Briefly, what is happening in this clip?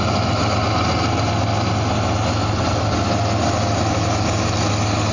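Tractor diesel engine running steadily, a constant low drone.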